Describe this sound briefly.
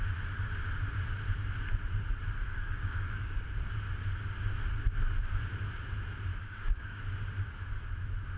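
Wind rush and a heavy low rumble on the microphone of a camera riding on a mountain bike as it rolls down a dirt trail, with an occasional sharp knock from a bump.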